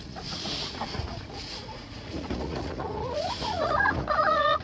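Domestic hens clucking, rising in the last second or two into louder, drawn-out squawks.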